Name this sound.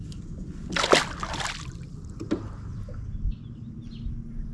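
water splash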